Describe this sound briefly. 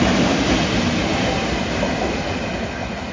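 Class 37 diesel locomotives with English Electric V12 engines passing at speed with a train of test coaches.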